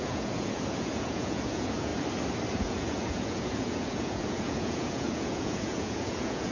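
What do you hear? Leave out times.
Steady, unbroken roar of rushing water, like a flooded river in spate, holding one level throughout, with a couple of brief knocks.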